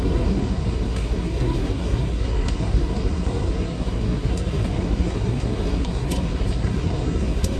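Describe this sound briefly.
Steady low rumble of a running car heard from inside its cabin, with a faint steady hum and occasional faint small clicks.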